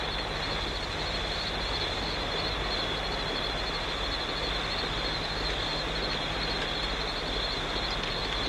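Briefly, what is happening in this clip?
Night-time crickets chirring in a steady, high, fast-pulsing trill over a soft hiss.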